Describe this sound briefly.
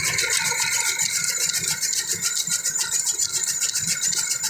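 Chaff cutter (toka) running under load, its belt-driven flywheel and blades chopping fodder with a rapid, even rattle.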